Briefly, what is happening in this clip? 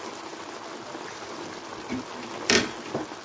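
Food sizzling softly in a frying pan of stir-fried chicken liver, gizzards and broccoli. Several sharp knocks against the pan stand out.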